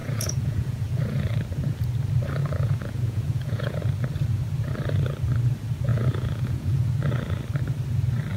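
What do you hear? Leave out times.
Domestic cat purring steadily, close up.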